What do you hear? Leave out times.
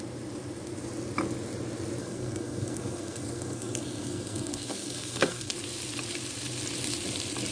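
Sliced onions and garlic sizzling in hot oil in a nonstick pan as they are browned, with a wooden spatula stirring and scraping. Now and then the spatula knocks sharply against the pan.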